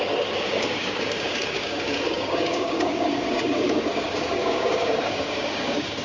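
Steady low whirring rumble of a model railway in operation.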